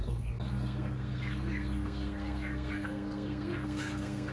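Small birds chirping: many short, quick downward chirps, several a second, over a steady low hum that starts about half a second in, with a click near the end.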